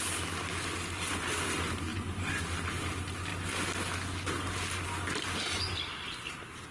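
Fabric rustling and crinkling as a rolled-up tent bundle is pressed flat and its straps are handled, with one sharp click about five seconds in. A steady low hum runs underneath and stops about six seconds in.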